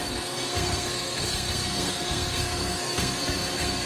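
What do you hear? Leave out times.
Foredom flex-shaft rotary tool with a carbide burr grinding white cedar, held at a steady speed while shaping a decoy head, with a steady whine and the rasp of the burr cutting wood. A vacuum-like dust-collector hum runs under it.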